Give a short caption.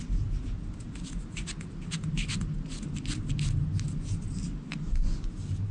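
Very long, overgrown fingernails clicking and scraping against one another as the hands move, in irregular clusters of light clicks, over a low rumble of hands rubbing close to the microphone.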